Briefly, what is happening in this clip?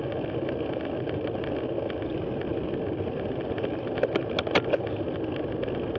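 Steady riding noise picked up by a bicycle-mounted action camera at about 20 km/h: wind rushing over the microphone and tyre hum on the road.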